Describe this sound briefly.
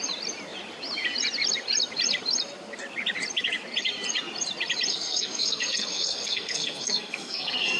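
Blue-tailed bee-eaters calling: a busy, overlapping chorus of short, rapidly repeated high chirps and rolling trills from several birds.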